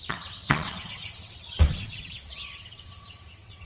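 Three sudden dull thumps in the first two seconds, the last the loudest and deepest, over faint, rapid high bird chirping.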